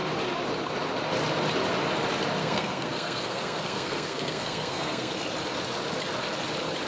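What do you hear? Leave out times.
Water running steadily from a kitchen tap into a stainless steel sink as a small plastic lid is rinsed.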